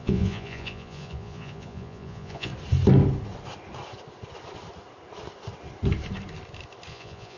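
Hands handling and pressing cotton fabric being glued around a doll body, soft rustling, with three dull knocks on the tabletop, the loudest about two and a half seconds in.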